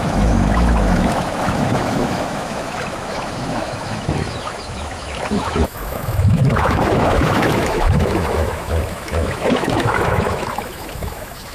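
River water sloshing and splashing around hippos moving in the shallows, with a louder stretch of splashing about five and a half to seven and a half seconds in.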